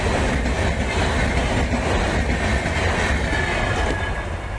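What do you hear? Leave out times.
Indian Railways passenger coaches rushing past, their wheels clattering and rumbling on the track.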